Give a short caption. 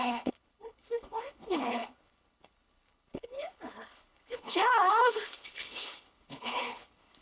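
Goats bleating in a string of short calls.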